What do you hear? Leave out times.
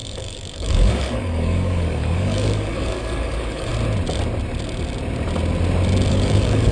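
Rumbling road and wind noise from a vehicle rolling over cracked asphalt.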